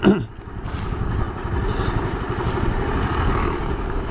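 Motorcycle engine running steadily under way, heard from the rider's own bike, with a short downward sweep in pitch right at the start.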